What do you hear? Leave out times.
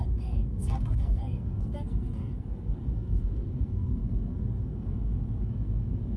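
Road and tyre rumble heard inside a Tesla's cabin, with no engine note since the car is electric: quiet while stopped.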